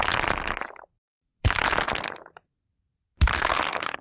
Sound effects > Natural elements and explosions
rock impact and debris fall 01062026
sounds of rock hits and rubble fall sounds. some rock falls were layered and one of them is pitched down to make them bigger.
elemental, movement, hit, debris, gravel, avalanche, falling, fall, rocks, rock, impact, earth, stone, dirt, hits, rubble, pebbles, drop, stones